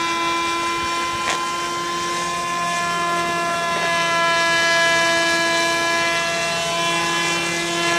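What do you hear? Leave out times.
Radio-controlled model autogyro's engine and propeller droning steadily in flight, the pitch sagging and rising slowly as it manoeuvres and passes overhead.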